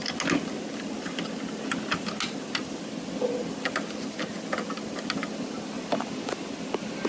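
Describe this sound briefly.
Fingers handling plastic building-brick minifigures and pressing on the parts of an Enlighten Brick navy ship set: a scatter of light, irregular plastic clicks and taps.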